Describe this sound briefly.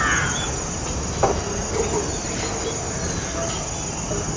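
Steady high-pitched insect trilling.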